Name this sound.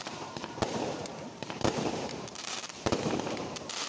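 fireworks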